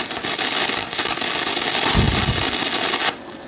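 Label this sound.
welding arc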